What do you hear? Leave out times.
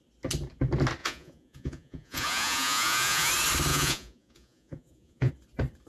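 Power drill backing screws out of a roto starter's plastic case.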